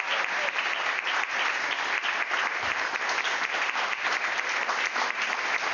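Audience applauding a speech's closing line: dense, steady clapping from many people.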